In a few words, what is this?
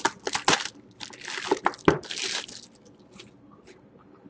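plastic wrap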